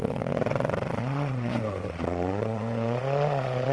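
Rock-crawling buggy's engine revving hard under load as it climbs over rocks. The pitch rises and falls several times and dips briefly about two seconds in, then climbs again; to an onlooker it doesn't sound too well.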